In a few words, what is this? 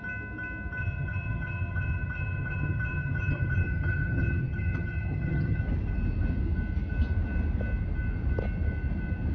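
train horn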